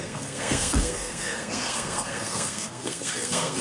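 Two MMA fighters grappling on a ring mat: hard breathing and scuffling, with a sharp knock about a second in and another just before the end.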